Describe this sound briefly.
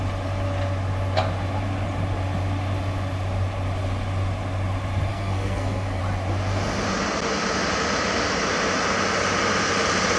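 Diesel engine of a dump truck running steadily.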